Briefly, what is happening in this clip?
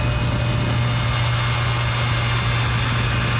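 Brushless 2000 W 48 V ebike motor running free on the bench, a steady whine with air rushing through its drilled end plate from the internal cooling fan. The pitch steps down and up a few times as the speed changes.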